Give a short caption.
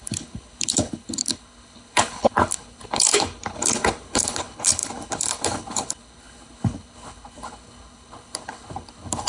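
Light clicks and clinks of small metal parts (bolts, hex key, pulley and cage pieces) being handled and set down as a Suntour AR rear derailleur is taken apart by hand.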